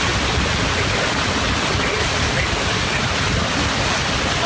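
Wind buffeting the microphone over the steady rush of a motorboat's churning wake as the boat runs at speed.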